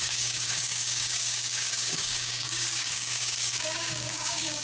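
Sausages sizzling steadily as they fry in a pan, being stirred and turned with a spatula.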